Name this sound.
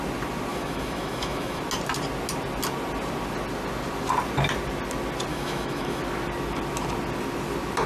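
screwdriver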